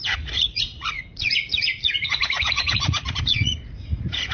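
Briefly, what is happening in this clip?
Javan myna singing.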